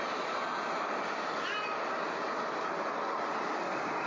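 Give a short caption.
Steady rushing noise of jet airliner engines at the runway, holding at one level throughout.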